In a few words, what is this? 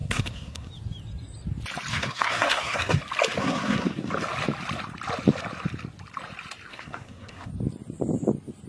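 water splashing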